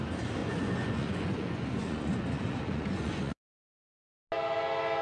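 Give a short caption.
Double-stack container train's well cars rolling past with steady wheel and rail noise. After a break, a CSX diesel freight locomotive's multi-chime air horn sounds one long blast as the train approaches, and its engine and wheels rumble.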